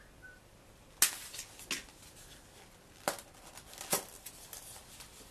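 Small styrofoam box being handled and pried open: several sharp cracks and creaks of the foam a second or so apart, the loudest about a second in, with faint rubbing between.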